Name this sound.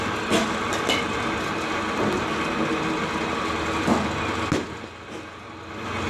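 pitching machine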